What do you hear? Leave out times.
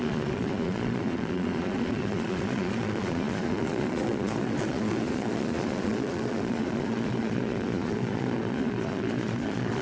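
Two coupled EN57 electric multiple units pulling out and running past, their electric traction motors humming steadily under the noise of the moving train.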